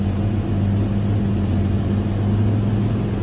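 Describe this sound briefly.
Steady drone of city road traffic heard from high above the streets, with a low hum under it; it starts abruptly.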